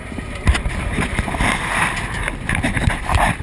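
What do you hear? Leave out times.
Steady low drone of the Antonov An-2's nine-cylinder radial engine heard inside the cabin.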